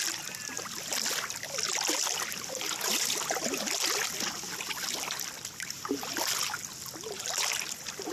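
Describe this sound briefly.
Kayak paddle strokes.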